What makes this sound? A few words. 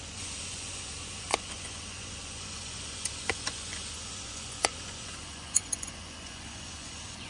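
wooden dowels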